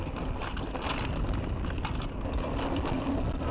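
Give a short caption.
Mountain bike riding fast down a rocky trail, recorded by an action camera on the bike or rider: continuous clattering and rattling of the bike over rough ground, with wind noise on the microphone.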